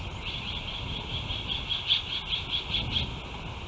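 Bald eagle calling: a run of short, high piping chirps, about five a second for roughly three seconds, strongest in the middle.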